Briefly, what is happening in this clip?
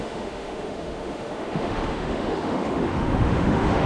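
Gulf surf breaking and washing up the sand, swelling and easing off, with wind buffeting the microphone.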